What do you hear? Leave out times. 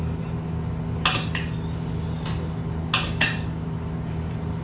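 A few light clinks of a utensil or the coated piece against a small stainless steel pot of melted chocolate, spaced out over a steady low hum.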